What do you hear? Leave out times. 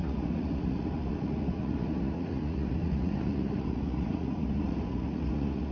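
JCB backhoe loader's diesel engine running steadily under load while the backhoe arm digs soil, a constant engine drone.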